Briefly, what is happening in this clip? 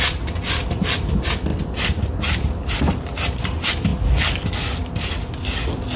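Wide clear tape dabbed again and again onto a carpeted car trunk mat to lift pet hair: an irregular run of short rubbing, sticky crackles as the tape is pressed down and pulled away.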